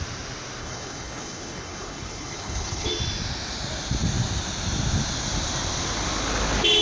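Steady rush of a waterfall, growing louder about halfway through. A vehicle horn gives a short toot near the middle and a louder half-second honk near the end.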